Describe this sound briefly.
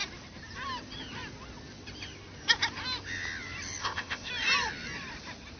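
A colony of black-headed gulls calling: many short, harsh, arched calls overlapping in clusters.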